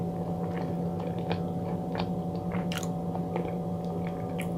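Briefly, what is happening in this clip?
Close-miked chewing of a macaron topped with candy, with scattered small mouth clicks and light crunches, over a steady low electrical hum.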